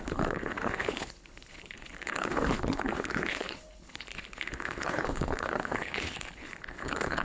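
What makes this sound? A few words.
stress ball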